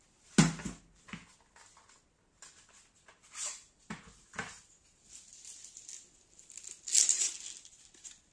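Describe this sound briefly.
Hard plastic clicks, snaps and rattles of a cheap toy Uzi BB gun being handled, as its magazine and action are worked: a couple of dozen separate sharp clicks and short rattles with gaps between them.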